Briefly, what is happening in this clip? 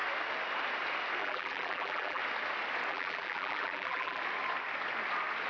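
Large audience applauding steadily, a dense continuous clapping.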